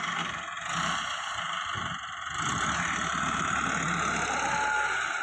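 Massey Ferguson 385 tractor's diesel engine running at working revs, heard close by. It grows louder about two and a half seconds in and eases off near the end.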